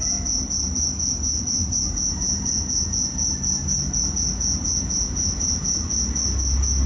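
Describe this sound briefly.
A shrill insect trill, a high tone pulsing rapidly, runs steadily throughout. Over it come a few short animal calls.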